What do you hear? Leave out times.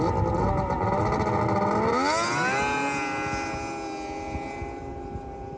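Yamaha SRX 700 snowmobile's three-cylinder two-stroke engine running steadily.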